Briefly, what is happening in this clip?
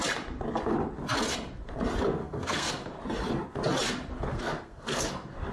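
Try plane taking repeated diagonal strokes across a board.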